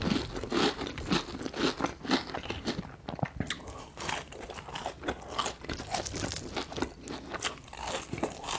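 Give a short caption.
Close-miked chewing and crunching of a crispy fried chicken sandwich and french fries.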